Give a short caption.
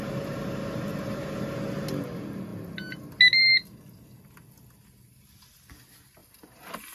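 Ninja Speedi air fryer's fan running with a steady hum.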